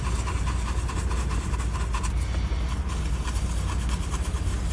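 Alcohol-wet swab scrubbing in small circles on a circuit board, a soft steady rubbing as flux residue is cleaned off around the solder holes, over a steady low hum.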